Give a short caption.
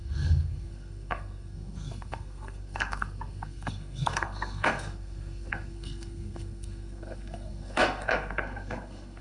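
A small plastic roller brush being handled and knocked on a carpet: irregular clicks, knocks and scrapes of plastic, with a handful of sharper, louder knocks.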